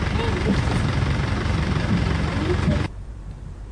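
Safari vehicle running along a rough forest dirt track, heard from inside the cabin: a steady rumble of engine and road noise with a thin high whine and faint voices. It cuts off suddenly about three seconds in, leaving a quiet outdoor hush.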